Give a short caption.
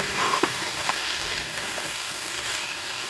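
Shredded squash, green beans and chicken sautéing and sizzling in oil in a skillet while being stirred, a utensil clicking and scraping against the pan at irregular intervals.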